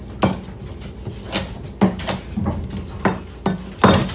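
Chef's knife chopping baby carrots on a plastic cutting board: about eight sharp, irregular knocks of the blade hitting the board, the loudest near the end.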